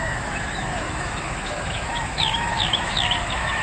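Rural outdoor ambience: a steady background hiss, with a quick run of short, high, falling bird chirps from about two to three seconds in and fainter, lower bird calls around them.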